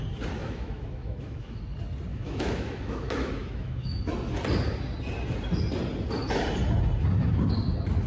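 Squash rally: the ball smacking off the rackets and walls in quick back-and-forth hits about every second, with short high squeaks of court shoes on the wooden floor.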